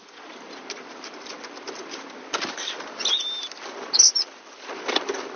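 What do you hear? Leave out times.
Striped woven plastic tarp rustling, crinkling and flapping as it is unfolded and spread over a bamboo slat floor.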